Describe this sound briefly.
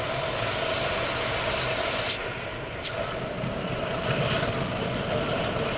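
Cabin noise of an unmarked Saab 9-3 2.0t police car driven at about 200 km/h: a steady mix of engine, tyre and wind noise.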